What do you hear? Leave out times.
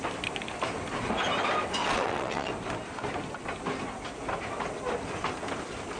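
Narrow-gauge passenger coach rolling along the track, its wheels clicking over rail joints over a steady rumble and rattle, heard close from an open coach window.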